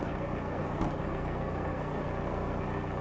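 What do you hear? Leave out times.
VW T3 bus engine idling steadily, breathing through its snorkel and newly fitted tractor cyclone pre-filter.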